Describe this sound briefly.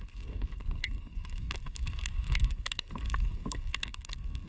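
Strong wind buffeting the microphone in a small aluminum boat on choppy lake water, with frequent sharp, irregular ticks and slaps of waves and spray.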